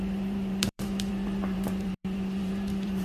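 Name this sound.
hum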